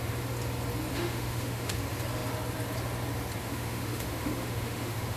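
Steady low hum under an even hiss, with a few faint isolated clicks.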